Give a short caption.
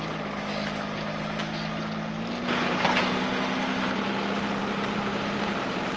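A camera drone's propellers humming steadily.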